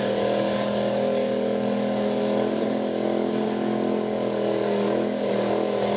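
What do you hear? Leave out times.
Gasoline engine of a Super Street gas-class pulling pickup running at steady high revs.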